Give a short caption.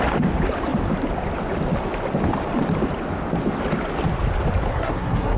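River water rushing around a kayak in shallow rapids, with wind buffeting the microphone and the splash of paddle strokes.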